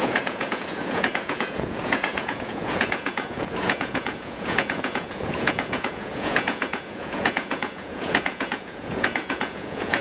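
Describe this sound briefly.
A 3TE10M three-section diesel locomotive passes hauling a freight train.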